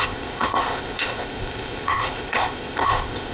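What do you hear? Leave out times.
Egg batter with chopped onion and bell pepper sizzling in a frying pan, a steady soft hiss with a few clicks.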